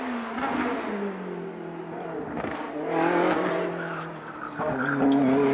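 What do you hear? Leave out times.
Ferrari 458 GT3's naturally aspirated V8 race engine at high revs on track.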